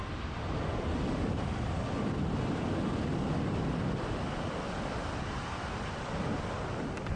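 Ocean surf washing on the beach, with wind buffeting the microphone in low rumbling swells. A few sharp clicks come in near the end.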